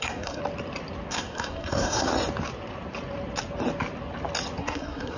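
Close-up eating sounds: a person slurping glass noodles (sotanghon) and mung bean soup off a fork and chewing, with irregular wet mouth clicks and smacks. The loudest stretch comes about one and a half seconds in.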